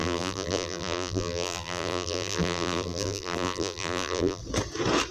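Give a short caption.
Refrozen soft ice dusted with matcha powder being bitten and chewed: a dense, irregular series of short crunches and crackles.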